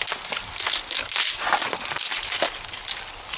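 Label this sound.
birch bark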